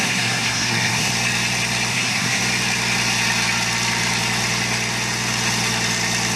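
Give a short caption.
Engine driving a circular sawmill blade.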